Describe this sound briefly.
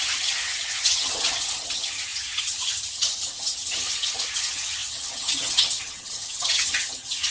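Water running and splashing in a shower, a steady hiss broken by uneven splashes.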